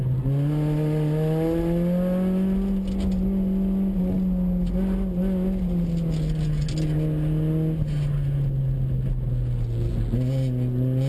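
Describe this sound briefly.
Honda CRX's four-cylinder engine heard from inside the cabin, driven hard on an autocross course. Its pitch repeatedly climbs under throttle and falls off as the driver lifts and brakes, with several sudden drops.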